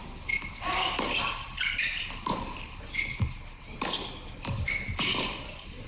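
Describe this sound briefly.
Tennis rally.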